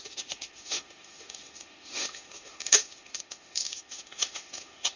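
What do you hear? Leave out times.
Plastic wrapping crinkling and crackling in irregular clicks as a tightly wrapped diamond painting canvas is unwrapped by hand.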